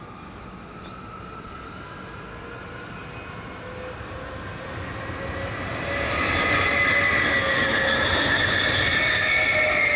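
A Stadler FLIRT electric multiple unit approaching and passing at speed. Its rolling noise and a whine of several steady tones grow steadily louder to a peak about two thirds of the way in, then stay loud as it pulls away.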